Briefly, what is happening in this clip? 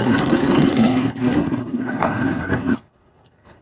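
Drill press running.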